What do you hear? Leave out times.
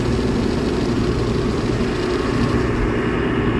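Supreme vertical feed mixer wagon running, its auger turning and chopping a load of feed with a steady mechanical drone.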